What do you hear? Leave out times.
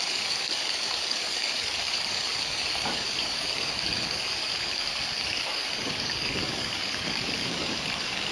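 Water spraying and gushing through the seam between the closed lock gates of the Chittenden Locks, a steady rushing hiss: Salmon Bay water leaking into the lock chamber.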